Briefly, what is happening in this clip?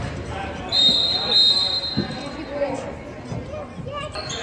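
Basketball game on a hardwood gym floor: the ball bouncing and dribbling.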